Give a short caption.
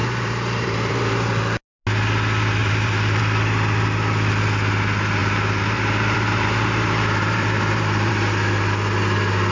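John Deere 8200T/8210T tracked tractors' six-cylinder diesel engines running steadily while pulling land levellers, in several spliced takes separated by brief silent gaps.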